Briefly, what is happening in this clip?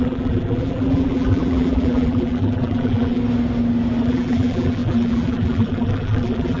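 Krone Big X 780 self-propelled forage harvester chopping maize under load, its engine and cutterhead running as a loud, steady drone, with a tractor running alongside.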